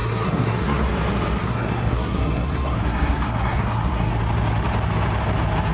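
A large engine running steadily with a low, even hum.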